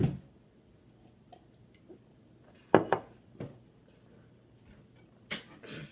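A few short knocks and handling noises from a plastic cup and food being handled at a table. The loudest knock comes about two and a half seconds in, with smaller ones just after the start and near the end.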